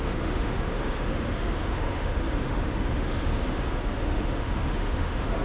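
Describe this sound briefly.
Steady low rumble and hum of the ro-pax ferry Mega Express's engines and onboard machinery running at the quay, with a steady hum tone held throughout. Faint short high chirps come a few times.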